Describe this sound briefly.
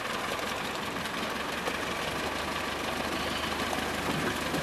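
An engine idling steadily with a low hum, with a few light knocks.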